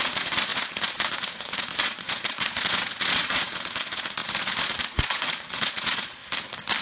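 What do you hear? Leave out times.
Bombshell Fountain, a consumer firework ground fountain, spraying sparks with a soft hiss.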